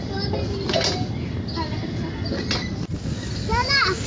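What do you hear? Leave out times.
Children playing: indistinct children's voices and calls, with a couple of short knocks in between.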